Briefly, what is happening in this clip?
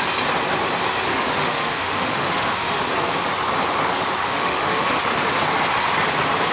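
WDM-3A diesel locomotive's horn sounding in long blasts as the train approaches, growing louder.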